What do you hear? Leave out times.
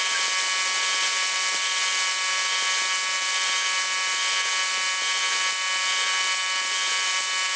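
CNC router spindle whining at high speed together with a steady, loud hiss of compressed air blasting air and oil at the cutter while the endmill mills the sheet.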